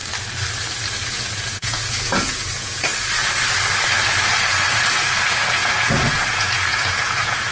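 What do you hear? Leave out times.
Olive oil and vegetables sizzling in a hot frying pan, a steady hiss with scattered crackles and pops.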